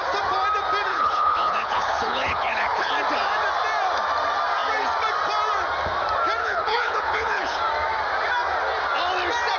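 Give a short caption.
Arena crowd shouting and cheering, many voices at once in a steady din.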